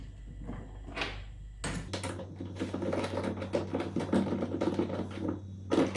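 Small metal vise parts being handled and an Allen key turning a screw in the aluminium vise head: quiet clattering and tapping, with a few sharper clicks, two close together about five and a half seconds in.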